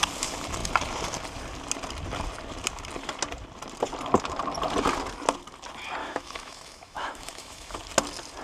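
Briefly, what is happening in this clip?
Mountain bike riding over a rough dirt trail: steady tyre and wind noise with frequent rattling clicks and knocks from the bike.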